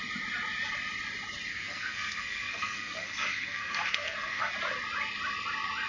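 Steady rushing of a flowing river. Near the end a run of short rising chirps, about two a second, comes over it.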